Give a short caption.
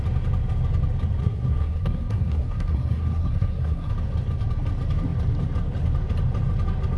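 Motorboat engine running steadily while towing, a low drone with a thin steady whine above it.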